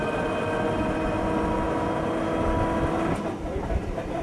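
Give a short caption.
Electric suburban train heard from the driver's cab, its traction motors whining with several tones slowly rising in pitch under a steady rumble.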